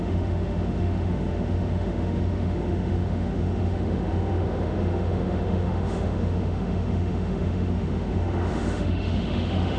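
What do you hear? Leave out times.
Amtrak California diesel locomotive standing at idle close by, its engine giving a steady low drone. Fainter higher tones come and go behind it.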